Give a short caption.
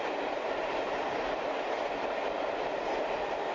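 Steady running noise of a steam-hauled passenger train at speed, heard from an open coach window: an even rush of wheels on rail and passing air.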